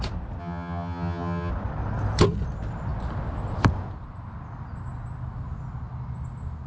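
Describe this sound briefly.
Arrows shot from a compound bow.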